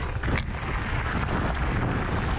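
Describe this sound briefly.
Dual-motor Kaabo Mantis 10 Pro electric scooter riding over a gravel trail: tyres rolling and crunching on loose gravel with wind on the microphone.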